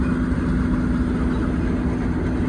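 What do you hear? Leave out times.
John Deere combine harvesting wheat: its engine and threshing machinery running steadily with a low hum.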